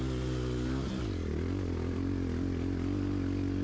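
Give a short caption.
Kawasaki KLX 140G trail bike's single-cylinder four-stroke engine running under riding load, its pitch rising and falling as it revs and shifts.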